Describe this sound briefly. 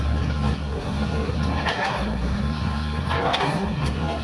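Diesel engines of Hitachi excavators and dump trucks running at work with a steady low drone.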